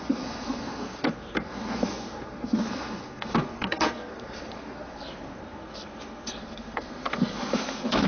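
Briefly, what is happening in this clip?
Irregular clicks and knocks from handling the wooden case of a Singer 12K hand-crank sewing machine: a key working in the cover's lock and wood knocking on wood.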